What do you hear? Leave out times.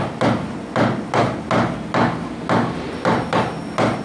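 Pen tapping and knocking on the screen of an interactive display board during handwriting.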